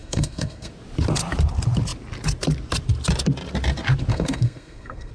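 Quick irregular knocks and taps with low thumps, several a second, from handling a small crappie flopping on a fishing boat's deck; they die down near the end.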